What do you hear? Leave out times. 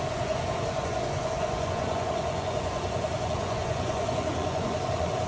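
Toyota Prius running in the cabin: a steady, even hum with one constant mid-pitched tone throughout.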